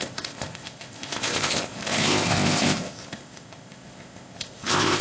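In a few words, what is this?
chip bag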